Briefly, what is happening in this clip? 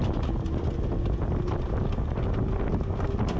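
Autocar/Heil front-loader garbage truck's engine running.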